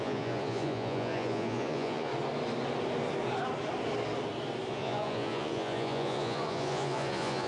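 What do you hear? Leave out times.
A pack of dirt-track modified street race cars running hard around the oval, their engines in a loud, steady drone. The pitch rises and falls now and then as cars pass through the turns.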